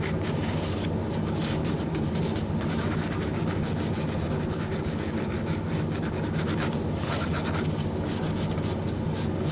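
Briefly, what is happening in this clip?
Pencil sketching on paper: faint scratching strokes that come and go as the line is drawn, over a steady low hum.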